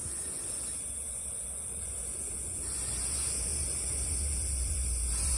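Compressed air hissing steadily from a shop air blow gun as it pressurises a removed Bentley Continental Flying Spur front air strut in a leak test, getting louder about halfway through, with a low rumble underneath. The strut leaks air past a failed rubber seal.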